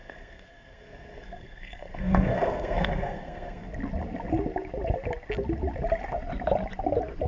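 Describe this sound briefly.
Muffled underwater sound picked up by a camera in a waterproof housing.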